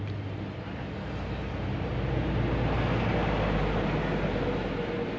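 A passing motor vehicle: a rumble that swells to its loudest about two and a half to three and a half seconds in and then fades away.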